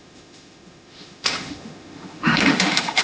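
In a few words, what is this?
marker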